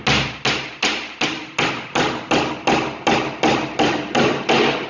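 Claw hammer driving a nail through a wooden formwork panel into the batten below: a steady run of about fifteen blows, roughly three a second, each with a short ring.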